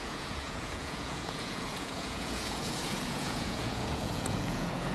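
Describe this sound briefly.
Wet-road traffic in the rain: a car passing on the wet street.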